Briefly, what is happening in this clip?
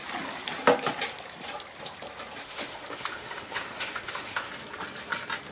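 Steady heavy rain.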